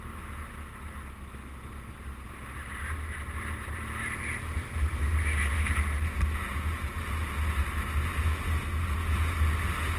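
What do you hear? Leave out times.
Wind buffeting the microphone of a camera mounted on an adventure motorcycle, over the engine and tyres on a gravel road.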